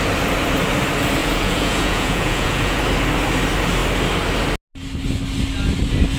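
Steady machinery drone aboard a tanker ship, a dense noise with a low rumble. About three quarters of the way through it drops out for a split second, and a quieter steady hum with one held tone follows.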